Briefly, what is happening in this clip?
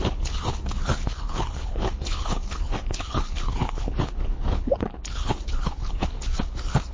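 A person chewing mouthfuls of frosty, snow-like ice: a dense, continuous run of small crisp crunches.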